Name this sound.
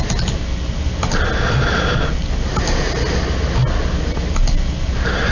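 computer mouse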